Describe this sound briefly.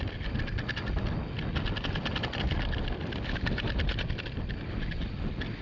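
Mountain bike being ridden over rough ground: a continuous rattle and rumble of tyres and bike, with wind buffeting the microphone.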